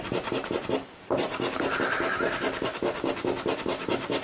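Scratch-off coating being rubbed off a paper lottery scratch card with a flat scraper: quick, faint back-and-forth scraping strokes, with a brief pause about a second in.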